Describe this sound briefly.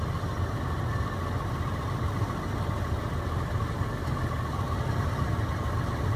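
Toyota FJ Cruiser's engine running steadily.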